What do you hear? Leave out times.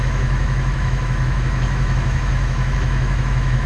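1996 bucket truck's engine running steadily, with a low hum, a constant higher tone and a few faint ticks.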